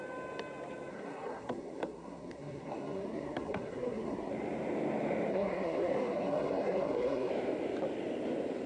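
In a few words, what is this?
background noise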